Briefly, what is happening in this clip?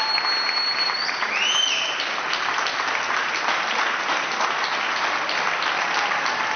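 Audience applauding steadily, with dense clapping.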